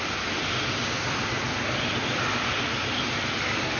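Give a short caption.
Electric 1/10-scale RC touring cars racing, their motors and gears giving a high-pitched whine that rises and falls again and again as the cars accelerate, brake and pass, over a steady low hum.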